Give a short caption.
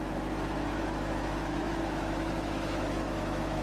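Bobcat A300 skid-steer loader's turbo diesel engine running steadily as the machine drives along carrying a heavy log on its forks.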